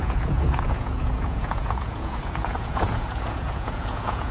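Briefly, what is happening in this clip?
Suzuki Jimny rolling along a gravel track, its tyres crackling over loose stones, with a steady low rumble of engine and road underneath, heard from inside the cabin.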